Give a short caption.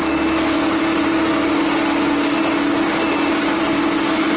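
Steady jet-engine noise: a continuous rushing sound under a steady droning hum.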